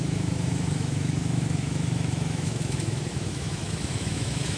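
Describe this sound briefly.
A motor vehicle's engine running steadily, a low, even rumble.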